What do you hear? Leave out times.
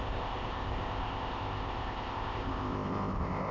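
Highway traffic: a steady rumble of tyres and engines from passing trucks and cars.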